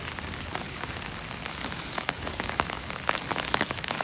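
Steady rain falling on a paved path, with many sharp individual drop ticks among the hiss that come more often in the second half.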